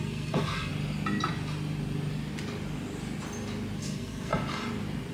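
Kitchen knife knocking on a wooden cutting board while slicing cherry tomatoes: two sharp knocks, about half a second in and near the end, with lighter taps in between.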